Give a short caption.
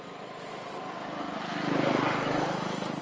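A passing engine.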